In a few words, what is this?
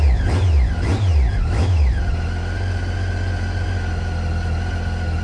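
motorcycle engine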